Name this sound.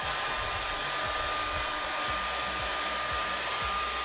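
hair dryer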